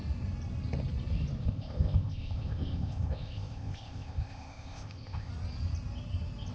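Small RC bulldozer working through sand, its electric drive motor whining faintly over a steady low rumble, with birds chirping now and then.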